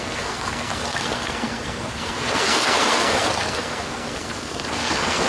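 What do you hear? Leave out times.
Waves breaking and washing up a shore.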